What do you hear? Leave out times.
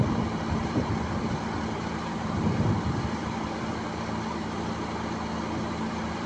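Diesel engines of Caterpillar excavators and bulldozers working across an earthmoving site: a steady low drone.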